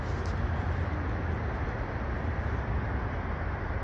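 Steady low outdoor background rumble of an urban roadside, with no distinct single sound standing out.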